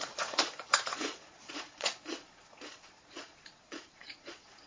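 Close-up crunching of potato chips being chewed: sharp crunches about three a second, loudest in the first two seconds and growing fainter after that.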